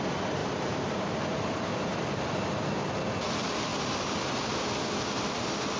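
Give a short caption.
Rolls-Royce Trent XWB turbofan engine of an Airbus A350 running steadily, a loud even roar.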